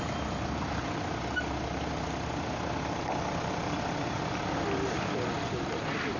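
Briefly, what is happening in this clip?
Toyota LandCruiser 100 series 4WD engine running low and steady as it crawls down a steep rock ledge.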